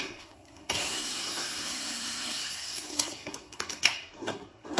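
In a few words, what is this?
cordless drill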